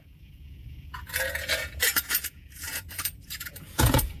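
Drinking from a stainless steel vacuum-insulated bottle: handling noise and light metal clinks, then a single sharp thump about four seconds in.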